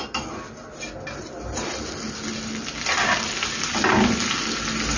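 Buttered bread slices frying in a hot pan as they are flipped with metal tongs: a few light clicks, then a steady sizzle that swells from about one and a half seconds in.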